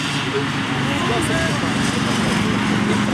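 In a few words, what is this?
engine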